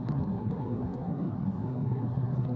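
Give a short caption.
Steady low road and engine noise inside the cabin of a moving car.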